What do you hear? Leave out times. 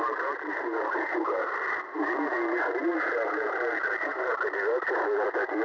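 Shortwave radio reception through a narrow, band-limited receiver: indistinct voice sounds in static, with no clear words.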